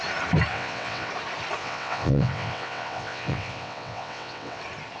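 Raw chicken pieces sizzling faintly in hot oil in a non-stick wok as they are stirred with a silicone spatula, with a few soft thuds of the pieces and spatula against the pan, the loudest about two seconds in.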